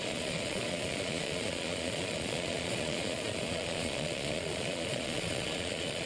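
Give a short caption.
Aero L-39 Albatros jet trainer heard from inside the cockpit in flight: the steady rush of its turbofan engine and airflow.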